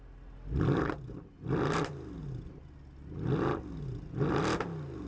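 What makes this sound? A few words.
car engine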